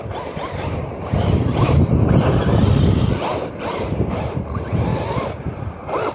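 Arrma Big Rock v3 RC monster truck's electric motor whining up in pitch in short bursts of throttle, about four times, over a rough rolling noise from its tyres on loose gravel.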